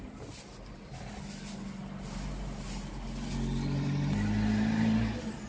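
An engine running with a steady low hum, its revs stepping up about four seconds in as it grows louder.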